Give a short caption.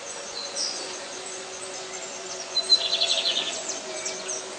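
Countryside ambience of insects and birds: a dense, high chirring throughout.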